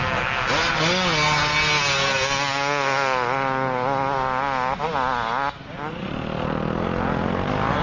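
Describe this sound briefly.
Motocross bike engines revving on the track, the pitch climbing and falling again and again as riders work the throttle.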